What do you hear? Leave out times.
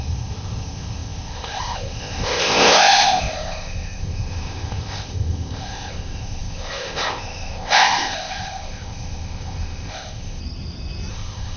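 A 5-inch FPV racing quadcopter on Dalprop T5051C propellers is flown hard and passes overhead again and again. Each pass is a motor whine that rises and falls in pitch with a rush of propeller noise.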